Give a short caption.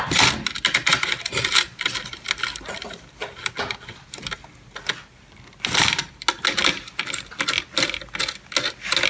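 A screwdriver tightening the ring-terminal screws on a laser machine's control board: irregular small metal clicks and scrapes as the tool turns and the wire lugs shift.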